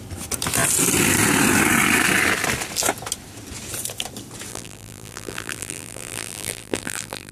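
Plastic sheeting crinkling and rustling as it is brushed against, loudest for about a second and a half around a second in. A sharp click comes just after the start, and faint scattered ticks follow the rustle.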